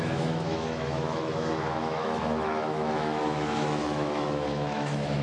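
Light-aircraft piston engine and propeller running steadily at a constant speed.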